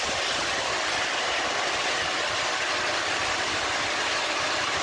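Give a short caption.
Merchant Navy class three-cylinder Pacific steam locomotive 35018 British India Line getting its train under way with a loud, steady rush of steam.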